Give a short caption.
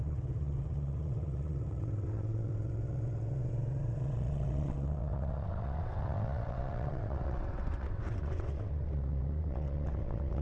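Motorcycle engine under way, with wind rushing over the microphone.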